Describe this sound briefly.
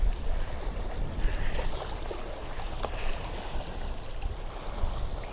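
Wind buffeting the microphone in an uneven low rumble, over small waves lapping against a rocky lake shore.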